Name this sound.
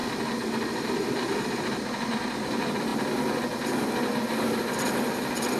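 metal lathe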